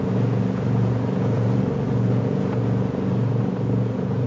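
Speedboat engine running at speed, a steady low drone, with the rush of water and wind as the boat moves.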